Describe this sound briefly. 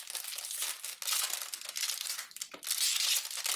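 Foil wrappers of Panini Prizm hobby card packs crinkling and tearing as the packs are ripped open and the wrappers crumpled, nearly continuous with a few short breaks, along with the cards being handled.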